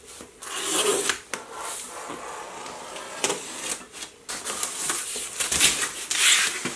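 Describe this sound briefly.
Cardboard box being opened: a hobby knife slitting packing tape, and the cardboard flaps scraping and rustling as they are pulled open, with a few sharp clicks.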